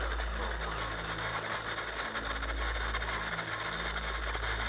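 Small remote-controlled ground rover's electric drive motors and gearing running steadily, a continuous mechanical hum with a low rumble that drops out briefly a few times.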